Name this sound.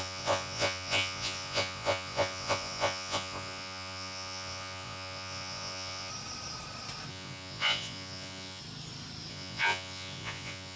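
knocking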